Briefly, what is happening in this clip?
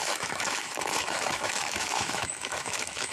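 White plastic courier mailer bag being crinkled and torn open by hand.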